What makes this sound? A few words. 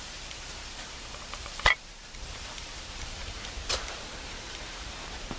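ambience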